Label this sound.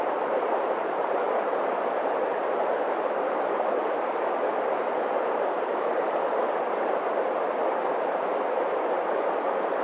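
river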